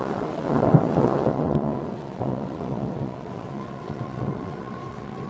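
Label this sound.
rumble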